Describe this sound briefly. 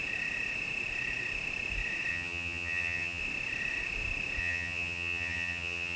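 Crickets chirping in a chorus.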